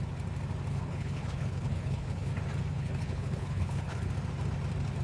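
A convertible sports car's engine idling steadily.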